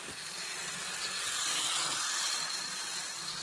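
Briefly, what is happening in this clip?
Model train locomotive's electric motor whirring and its wheels running steadily along the track.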